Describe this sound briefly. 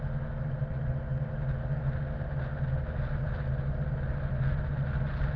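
Honda X4 motorcycle's inline-four engine running at a steady cruise, with wind rushing over the action camera's microphone.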